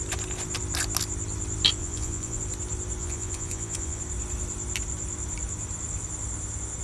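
Cricket trilling steadily, a continuous high-pitched pulsing trill. A few faint clicks come from a food-colouring bottle and its dropper being handled.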